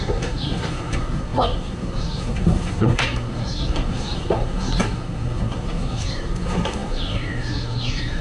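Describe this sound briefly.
Small birds chirping.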